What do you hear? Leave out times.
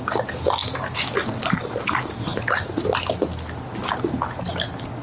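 A cane corso chewing and smacking on pieces of bacon and steak taken from a hand, making a dense, irregular run of wet clicks and smacks.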